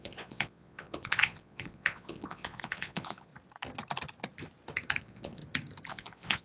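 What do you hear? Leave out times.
Typing on a computer keyboard.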